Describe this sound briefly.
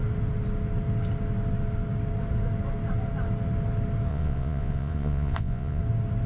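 Boeing 787-9 cabin noise in the climb after takeoff: a steady, loud rumble of the General Electric GEnx engines and airflow past the fuselage, with two faint steady tones.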